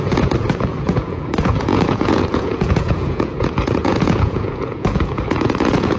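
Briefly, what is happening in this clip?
Fireworks display: aerial shells bursting in a dense, continuous barrage of bangs and crackles.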